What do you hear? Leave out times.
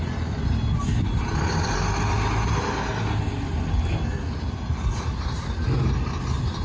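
Heavy diesel engines of a FAW 340 hp tipper truck and a Shantui SE340 excavator running throughout.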